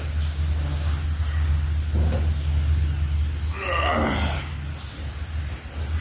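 Steady high-pitched drone of insects over a low, steady hum, with a faint brief sound about halfway through.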